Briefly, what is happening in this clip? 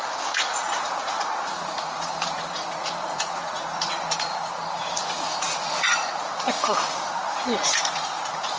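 Dishes and utensils clinking and tapping now and then over a steady background hum.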